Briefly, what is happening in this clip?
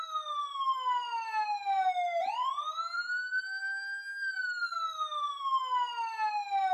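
Emergency vehicle siren, close, sounding a slow wail. Each cycle rises quickly in pitch, holds briefly at the top.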